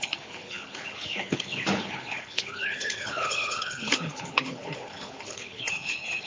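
A bird calling, a whistle that rises and then falls, about two and a half seconds in, with a shorter whistle near the end. Sharp scattered crackles from the wood fire burning under the wok.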